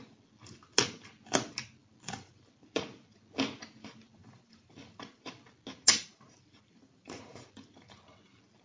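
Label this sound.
chewing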